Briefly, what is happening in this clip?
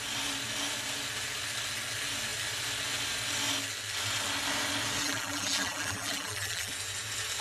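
Proxxon BS/E mini belt sander running continuously, its narrow abrasive belt grinding against a metal corner fitting of the trunk. Its hum drops out briefly several times as the tool is pressed and moved along the edge.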